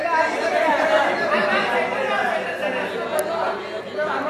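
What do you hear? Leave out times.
Many voices talking over one another: busy crowd chatter in a large room.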